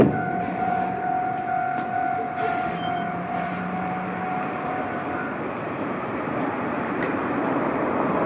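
Iyotetsu 3000-series electric train standing at the platform, running with a steady hum. A sharp knock comes right at the start, and a steady high tone stops a little past halfway.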